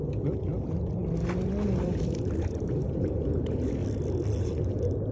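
Steady low rumble of wind buffeting a phone microphone, with a few faint clicks over it.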